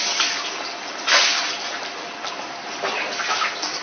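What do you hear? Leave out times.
Litter of puppies suckling at their mother's teats.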